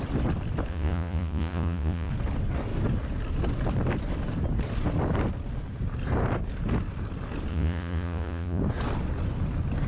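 Heavy wind buffeting an action camera's microphone on a fast downhill mountain-bike descent, with the tyres rolling over loose dirt and rock and frequent knocks and rattles from the bike hitting bumps.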